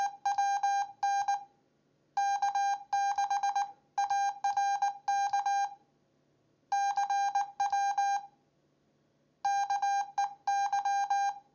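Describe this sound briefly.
Morse code sidetone beeping from the small speaker of an HRS CW Hotline as a K6ARK 3D-printed paddle keys it: one steady pitch of about 800 Hz sent as dots and dashes, in about seven runs with short pauses between.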